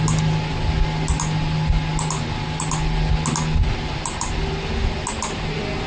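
Computer mouse button clicking: about seven quick double clicks, each a close pair of sharp clicks, spaced roughly a second apart. A steady low hum sounds underneath and stops about four seconds in.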